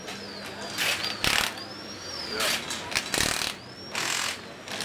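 Impact wrench on a rally car's wheel nuts, running in about five short bursts, each a fraction of a second long, as a wheel is changed.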